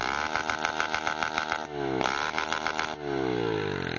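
Honda CG 150 Titan's single-cylinder four-stroke engine revved hard through a straight-through pipe with no muffler: the revs climb, dip sharply about two seconds in, climb again and fall off near the end.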